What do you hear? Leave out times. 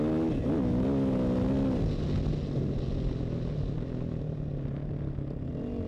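An off-road vehicle's engine running close by, its pitch rising and falling as it revs again and again under changing load.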